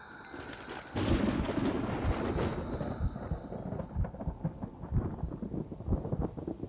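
Thunder with rain: a rumble builds, breaks loudly about a second in, then goes on rumbling with crackles and low thuds.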